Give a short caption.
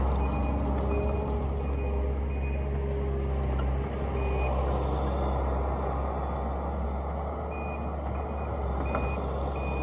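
Takeuchi TL140 compact track loader's diesel engine running hard with a whine that rises and falls as it works the bucket, and its back-up alarm beeping in several spells of steady beeps as it reverses.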